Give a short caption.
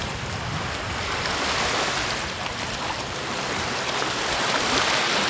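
Sea waves breaking and washing up a beach.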